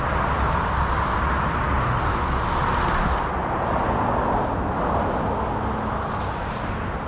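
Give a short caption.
Leaves and branches of a guava tree rustling and crackling as fruit is picked among them.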